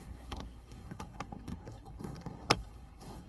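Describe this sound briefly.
Plastic interior trim of a 2014 Dodge Grand Caravan being handled: repeated clicks and knocks from panel handles, latches and a twist knob on a cargo-area trim panel. A low steady rumble runs underneath.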